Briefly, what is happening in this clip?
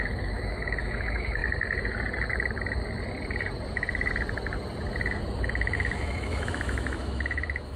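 Frogs croaking.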